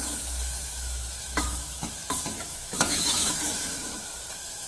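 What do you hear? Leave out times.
Tomato-and-spice masala sizzling in a pressure cooker while a ladle stirs it.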